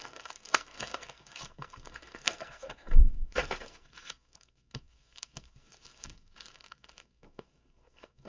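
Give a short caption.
Trading card hobby box and foil card packs being handled: irregular rustling, crinkling and cardboard scraping.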